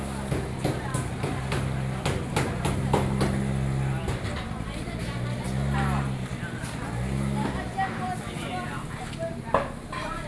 臨沂街, Taipei City - Traditional markets
Zhongzheng District, Taipei City, Taiwan, 3 November 2012, ~08:00